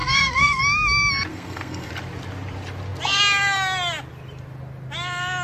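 Cat meowing three times: a long high call that wavers up and down, then two shorter meows that fall in pitch.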